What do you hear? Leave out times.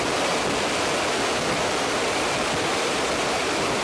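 Steady rushing noise of airflow and the KC-130J's turboprop engines, heard from inside the tanker's cargo hold with the rear ramp open.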